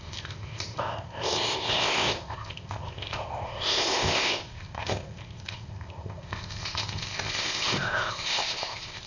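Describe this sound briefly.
Noodles being slurped and chewed close to the microphone.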